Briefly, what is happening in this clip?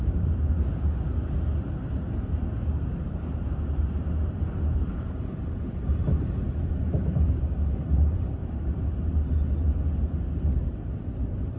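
Steady low road rumble and tyre noise inside a moving car's cabin, with no distinct events.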